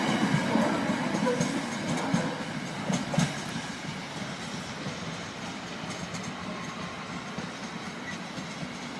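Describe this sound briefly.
Intermodal container wagons of a Class 66-hauled freight train rolling past, steady rail rumble with wheels knocking over rail joints.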